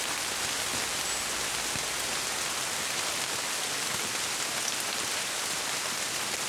Soundscapes > Nature
pluie sous arbres Villy
Moderate rain recorded with microphones sheltered under the leaves of a tree. Drops of rain hitting the leaves around. Birds in the background.
birds, crachin, dripping, drizzle, drops, field-recording, gutter, pluie, rain, trees, water